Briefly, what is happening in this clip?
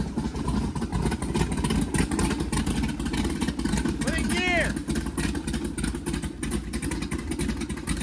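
Freshly built 551 hp small-block Chevrolet stroker V8 in a sterndrive boat running on its first start-up, with a steady, choppy exhaust note. Cooling water sprays out of the sterndrive onto the concrete.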